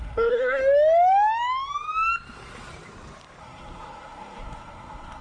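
Police car siren sounded in short bursts: a brief blip of steady pitch, then one wail rising steeply in pitch for about two seconds that cuts off suddenly about two and a half seconds in, leaving faint traffic noise.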